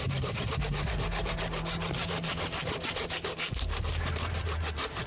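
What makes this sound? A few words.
saw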